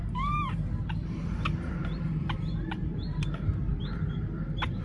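High-pitched animal chirps and squeaks come in short separate calls, with one clearer arched squeak under half a second in. Scattered light clicks run through them.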